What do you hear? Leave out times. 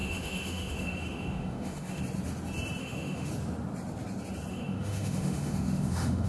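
Black colour pencil scratching on drawing paper in quick, short back-and-forth shading strokes.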